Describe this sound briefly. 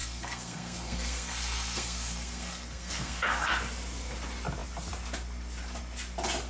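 Kitchen handling noises: scattered knocks and clinks of dishes and utensils being moved on the counter.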